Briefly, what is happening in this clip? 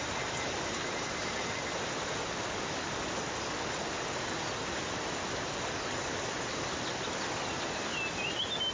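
Steady rushing of a forest stream.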